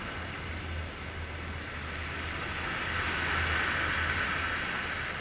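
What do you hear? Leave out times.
Sea waves breaking and washing over shoreline rocks, swelling in three slow surges, with a low rumble of wind on the microphone.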